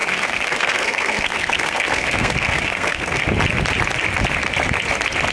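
Large crowd applauding steadily, a dense even patter of many hands clapping.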